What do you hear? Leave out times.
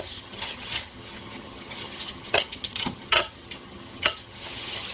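Hand ratchet and socket clicking and clinking against metal while the speed sensor bolts on a 4L80E transmission case are undone.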